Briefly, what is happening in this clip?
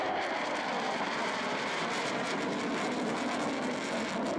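Loud, steady jet noise from an F-4 Phantom II's two General Electric J79 turbojets as it flies past overhead.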